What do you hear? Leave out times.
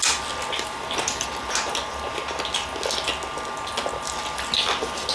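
Crab legs and lobster tails being eaten: irregular clicks and cracks of shells snapped and picked apart, mixed with chewing, a few cracks sharper and louder than the rest.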